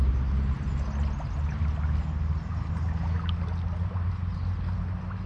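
Small river running, a steady rush of water. Under it is a low vehicle hum that drops away after about a second and lingers faintly.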